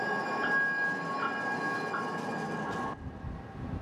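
TRAX light-rail train at a station platform: a steady high squeal over rolling rumble, with a short ding repeating a little more often than once a second. The sound cuts off abruptly about three seconds in.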